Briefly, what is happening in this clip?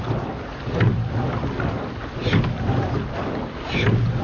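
Water rushing and slapping along the hull of a men's pair rowing shell at race pace, with wind on the microphone.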